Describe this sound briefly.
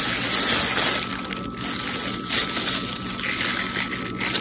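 Thin disposable plastic gloves crinkling and rustling against the flatbread as a shawarma wrap is folded and rolled by hand.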